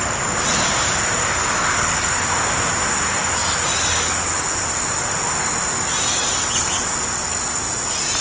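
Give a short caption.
Evening insect chorus of crickets: a steady high-pitched trill.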